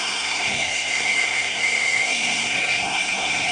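Power drill with a quarter-inch bit drilling a bolt hole through a fiberglass body panel: a steady motor whine that drops in pitch about half a second in as the bit takes load, then rises again near the end.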